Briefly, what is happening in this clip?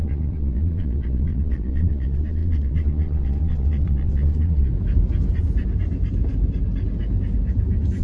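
A dog panting fast and steadily inside a moving car, over the car's steady low rumble of engine and road noise.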